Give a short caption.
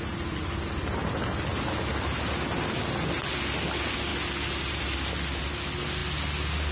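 Steady rushing noise of wind and rain.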